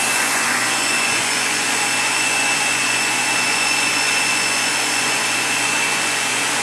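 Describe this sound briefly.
Hoover Legacy/Duros canister vacuum cleaner running as its floor nozzle is pushed over carpet.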